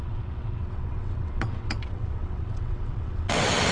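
Two light metal clinks as a hand tool works the zinc anodes off a boat's propeller shaft, over a steady low hum. About three and a half seconds in, this changes abruptly to the louder, steady hiss of a propane torch flame heating the propeller hub.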